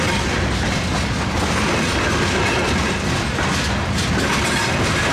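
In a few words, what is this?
freight train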